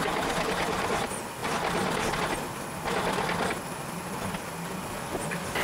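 Weilan BabyAlpha robot dog's leg motors running with fast, faint ticking as it walks itself onto its charging dock, in three short spells that stop about three and a half seconds in as it settles down to charge.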